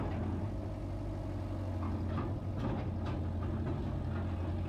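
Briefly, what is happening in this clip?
Engine of a small old tracked excavator running steadily as the machine moves, with clanks and scrapes over it.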